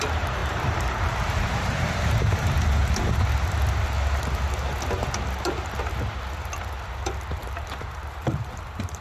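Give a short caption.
Steady rain falling on wet snow and on the locomotive's wet deck: a continuous hiss with scattered sharp drop ticks, over a low hum.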